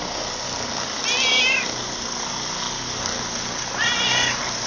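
A very large domestic cat meows twice, two short calls about three seconds apart, while an electric power massager rubs its body. The massager's motor runs steadily underneath.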